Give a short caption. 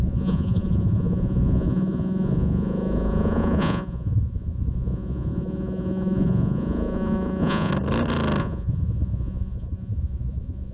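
Truck engine idling through split dual exhaust tips, revved several times: two pairs of quick blips.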